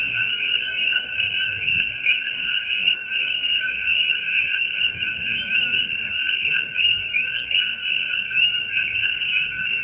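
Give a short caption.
Dense, steady chorus of many coqui frogs, countless overlapping two-note 'ko-kee' calls.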